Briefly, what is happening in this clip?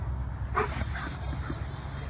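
Sounds of dogs at play.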